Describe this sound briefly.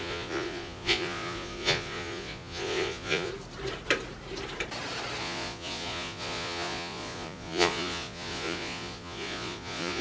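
Scattered light clicks and knocks of small objects being handled, over a low steady murmur.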